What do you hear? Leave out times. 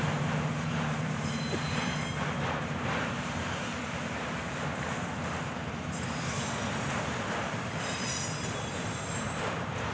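Autorack freight cars rolling slowly past on a switching move, with the steady rumble of steel wheels on rail.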